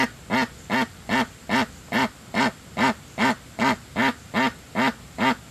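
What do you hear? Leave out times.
Domestic ducks quacking.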